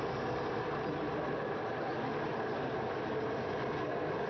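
EH-101 Merlin helicopter hovering low, its main rotor and three turbine engines making a loud, steady roar.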